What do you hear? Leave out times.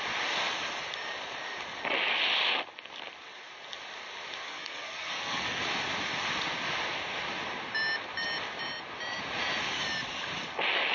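Airflow rushing over the microphone of a paraglider pilot's camera in flight.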